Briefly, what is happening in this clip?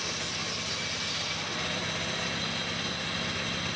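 Vertical band saw running steadily while its blade rips a board into lumber, with a constant motor hum under the cutting noise.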